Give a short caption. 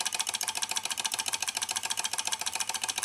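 Small flame-heated Stirling beam engine running fast: a steady, rapid mechanical clatter from its beam linkage, connecting rods and flywheels.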